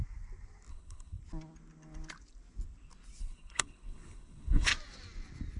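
A baitcasting rod and reel being cast and retrieved, with sharp clicks and swishes about three and a half and four and a half seconds in over a low rumble on the microphone. A brief low hum comes about one and a half seconds in.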